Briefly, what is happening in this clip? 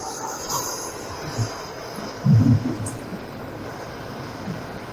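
Handheld gas torch on a disposable fuel cylinder: a sharp click.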